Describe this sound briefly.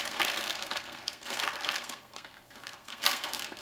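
Plastic anti-static shielding bag around a motherboard crinkling and rustling as it is handled and pulled from its box.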